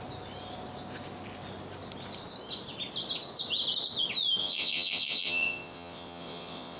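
A songbird singing: a run of quick high chirps starts about two and a half seconds in and ends in about five rapid downward-slurred notes, over a faint steady outdoor hiss.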